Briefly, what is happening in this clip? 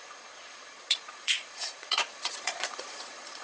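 Small sharp clicks and taps of makeup items being handled and set down.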